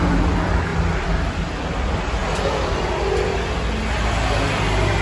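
Steady road-traffic rumble and hiss with a low hum underneath.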